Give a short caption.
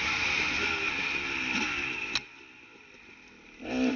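Enduro dirt bike engine revving up and down as it is ridden along a rough forest trail.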